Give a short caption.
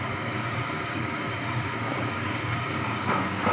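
Steady roar of a gas stove burner on full flame under a pan of boiling curry gravy.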